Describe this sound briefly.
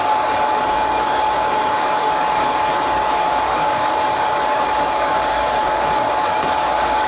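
Hair dryer running steadily: a constant rush of blown air with a steady whine from its motor.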